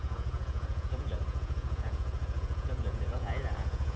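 Honda Vario 125 scooter's single-cylinder four-stroke engine idling steadily, an even low rumble.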